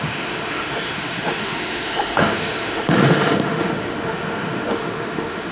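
Aerial firework shells bursting in the distance: two sharp booms about two and two and a half seconds in, the second louder, each followed by an echoing rumble, and another boom right at the end.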